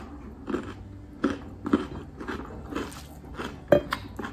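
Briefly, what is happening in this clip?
Close-up chewing of a mouthful of rice and curry eaten by hand, with many short, irregular mouth clicks and smacks. Between bites come the soft sounds of fingers mixing rice and curry on the plate.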